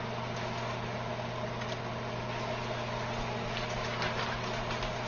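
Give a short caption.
A steady machine hum, like a motor or fan running.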